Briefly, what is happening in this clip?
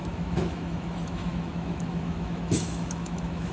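Steady low hum of background machinery.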